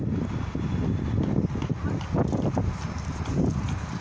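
Wind buffeting the phone's microphone, a loud, uneven low rumble, with a few crunching steps on gravel about halfway through.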